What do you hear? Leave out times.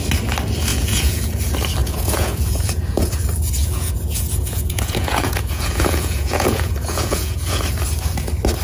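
Pink reformed chalk crumbled and squeezed between the fingers: a steady run of irregular soft crunches and powdery crackles.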